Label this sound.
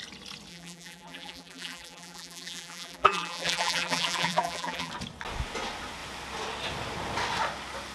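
stirring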